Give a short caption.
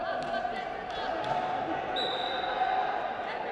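Voices talking and calling out in a large echoing sports hall.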